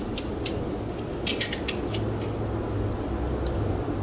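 Crisp clicks of a knife slicing through raw potato held in the hand. There are a few single cuts in the first second, then a quick run of several about one and a half seconds in, over a low steady hum.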